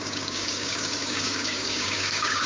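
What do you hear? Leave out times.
Water poured from a plastic measuring jug into a stainless steel pot fitted with a steamer basket, filling it for steaming.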